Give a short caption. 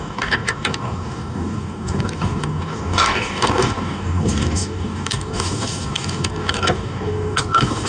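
Cordless Milwaukee driver spinning screws out of a car's plastic air filter housing.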